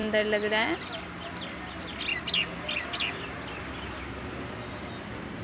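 Birds calling: a drawn-out call with a clear pitch lasting under a second at the start, then a few short high chirps of small birds about halfway through, over steady background noise.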